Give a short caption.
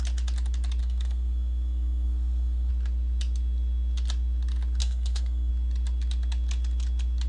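Typing on a computer keyboard: quick bursts of keystrokes with short pauses between, over a steady low hum.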